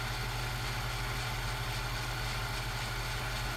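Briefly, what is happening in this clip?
Steady low electrical hum under an even hiss, unchanging throughout, with no train sounds: the background noise of the home-movie transfer.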